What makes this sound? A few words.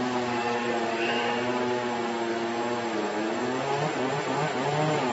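melody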